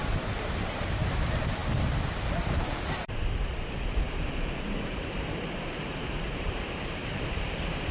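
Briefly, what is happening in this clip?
Steady rushing roar of a tall waterfall pounding into a pool.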